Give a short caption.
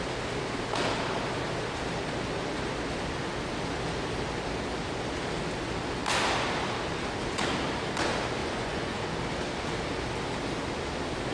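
Steady hiss of background noise broken by five sharp slaps.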